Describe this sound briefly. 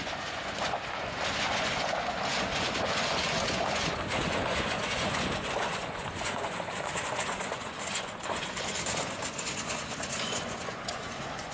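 2007 Ford F350 Super Duty pickup with a 5.4-litre V8 gas engine driving slowly across loose gravel, its tyres crunching on the stones over the engine's running sound.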